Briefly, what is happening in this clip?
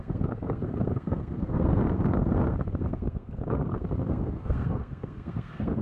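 Motor vehicle engine and road noise heard from on board while riding along, with wind buffeting the microphone in gusts.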